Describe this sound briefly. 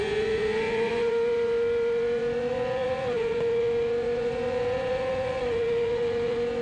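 A 600cc sportbike engine held at high revs under racing load, heard from on board over rushing wind.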